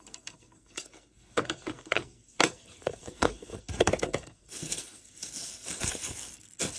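Plastic lunch containers knocking and clicking as they are set into a foil-lined insulated lunch bag. Then, from about four and a half seconds in, a plastic bag crinkles and rustles as it is stuffed in on top.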